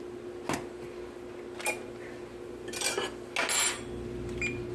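A metal utensil clinking and scraping against a cast iron skillet: several separate clinks, the loudest about three and a half seconds in with a short ring.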